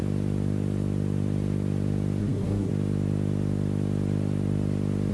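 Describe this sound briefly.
A steady low hum with many evenly spaced overtones that does not change at all, with a faint hiss above it.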